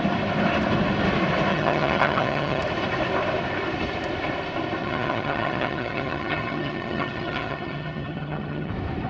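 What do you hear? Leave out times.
Steam locomotive hauling a passenger train, its exhaust beats and the coaches running continuously.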